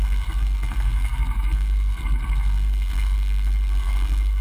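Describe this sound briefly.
ATV engines idling with a heavy low rumble close to the camera mount.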